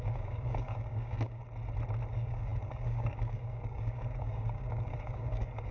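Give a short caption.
Steady low rumble of a bicycle ride picked up through a handlebar-mounted GoPro Hero 4, the tyres running over wet brick pavers and concrete, with many small clicks and knocks from the bike and the mount.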